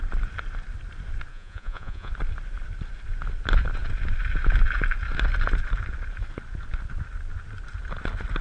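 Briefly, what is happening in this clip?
Mountain bike riding fast down a dirt and gravel trail: wind buffeting the microphone as a steady low rumble.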